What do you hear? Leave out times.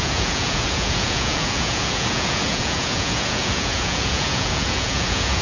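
A tall waterfall in heavy flow plunging into its pool: a loud, steady rush of water, with a low rumble that swells and dips.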